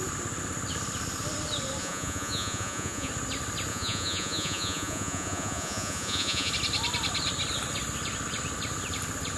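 Outdoor pond-side ambience: a steady high insect drone over a constant background hiss, with birds chirping, a run of quick falling chirps midway and a short rapid trill soon after.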